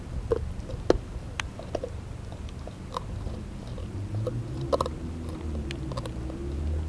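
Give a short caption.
Puppy chewing and crunching a raw meaty bone: irregular wet cracks and clicks.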